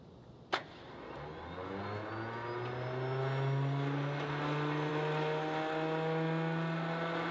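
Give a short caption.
Stinson L-1's nine-cylinder Lycoming R-680 radial engine starting.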